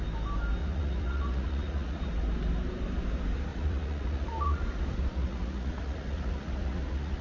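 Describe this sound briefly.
Steady low rumble of city street ambience and distant traffic, with a few faint short chirps.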